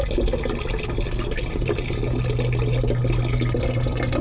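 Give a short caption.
Water running from a rain barrel's spigot into a plastic watering can.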